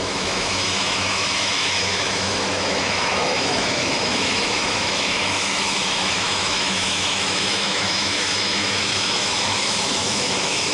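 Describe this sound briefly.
German Air Force CH-53G heavy helicopter in a low hover, its rotors and twin turboshaft engines making a deep, dense rumble.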